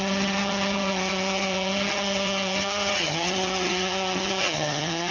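Chainsaw running at full throttle while cutting wood, its pitch dipping twice under load before easing off at the end.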